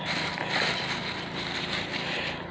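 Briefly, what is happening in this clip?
Thin plastic bag crinkling as it is handled.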